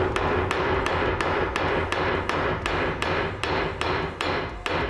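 Hammer tapping on metal in a steady, even rhythm of about three strikes a second.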